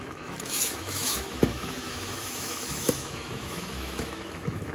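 Ground beef with onions and garlic sizzling in a stainless steel pot, a steady hiss with two sharp clicks about a second and a half and three seconds in.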